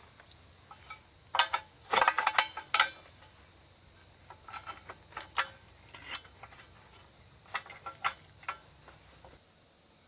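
Metal hammock-mount arm and tyre-stand bracket clanking and clicking as they are handled and fitted together by hand. A cluster of sharp clanks with a brief metallic ring comes about one and a half to two and a half seconds in, followed by lighter, scattered clicks and knocks.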